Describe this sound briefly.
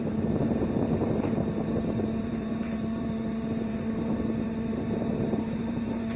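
Steady mechanical hum of workboat and deck-crane machinery running while a spar buoy is lowered by the crane.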